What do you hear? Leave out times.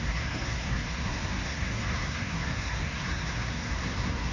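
Small waterfalls and cascades splashing over rocks into a pool: a steady rush of falling water.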